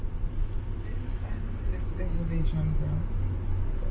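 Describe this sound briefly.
A car driving, with a steady low engine and road rumble throughout.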